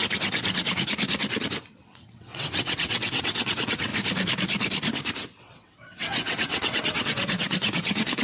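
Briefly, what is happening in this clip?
Hand-drill friction fire: a wooden spindle spun back and forth between the palms, grinding in a hole in a wooden hearth plank.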